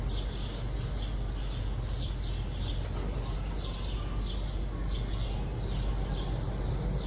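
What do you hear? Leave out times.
European goldfinches chirping.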